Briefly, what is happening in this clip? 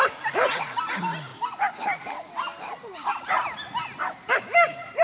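Dogs barking over and over, short sharp barks following each other closely throughout.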